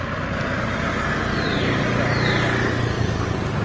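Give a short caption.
A motor vehicle passing along the road.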